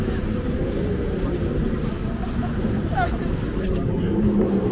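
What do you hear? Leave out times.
City street ambience: a steady low traffic rumble with people talking among the passers-by.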